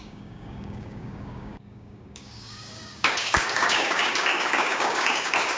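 A click near the start and a low steady hum that stops about one and a half seconds in, then, a little past halfway, a group of people breaks into applause that carries on.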